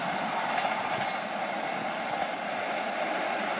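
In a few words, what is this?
freight train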